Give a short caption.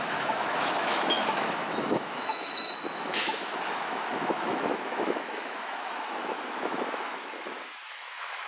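City street traffic with New York City transit buses and cars passing.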